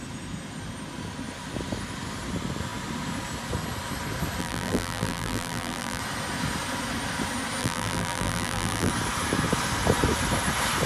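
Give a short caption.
Eurocopter EC135 medical helicopter spooling up on the ground.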